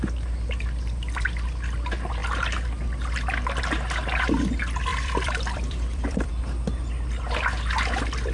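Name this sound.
water splashing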